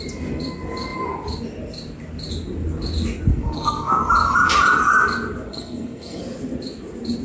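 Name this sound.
cricket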